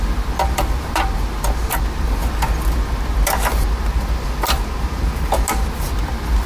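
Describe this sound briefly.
Irregular sharp plastic clicks and taps as a small flathead screwdriver presses the locking tabs of wiring connectors and the plugs are pulled from the back of a factory Toyota 4Runner head unit. About eight clicks.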